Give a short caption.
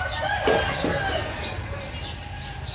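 Roosters crowing and chickens clucking.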